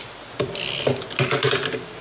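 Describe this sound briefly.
Card and paper handled by hand on a wooden table.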